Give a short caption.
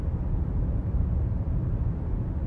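Steady low rumble of a moving car's tyre, engine and wind noise, heard from inside the car through the dashcam's microphone.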